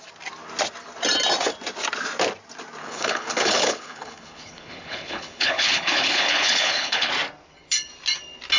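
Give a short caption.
Hand tools and metal gear clattering and clinking as they are moved about in the back of a work van, with cloth rustling close to the microphone.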